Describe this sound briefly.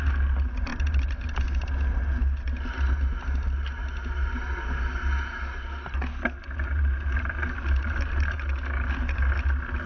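Mountain bike riding a bumpy dirt trail, heard through a handlebar-mounted camera: a heavy steady rumble of wind and frame vibration with the hum of knobby tyres on dirt, broken by frequent short knocks and rattles from bumps.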